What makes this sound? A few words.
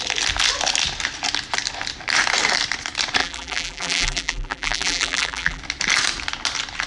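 card pack wrapper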